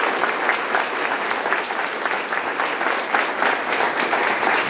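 A roomful of people applauding, a dense and steady round of clapping.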